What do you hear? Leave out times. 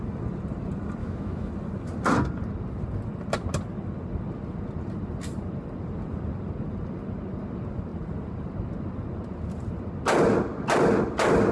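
Gunshots from a newly built lightweight AR-15 rifle at an indoor range during a function check.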